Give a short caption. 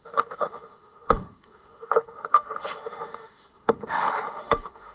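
Scattered sharp clicks and knocks, about a dozen at irregular intervals, each with a short ring, from hand work on the tractor's ignition coil and distributor cap.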